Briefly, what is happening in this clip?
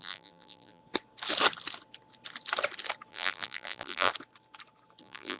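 A trading-card pack wrapper being torn open and crinkled by hand: irregular crackling and rustling in quick bursts, with short clicks between them.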